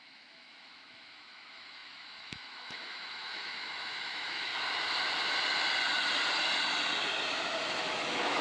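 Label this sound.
train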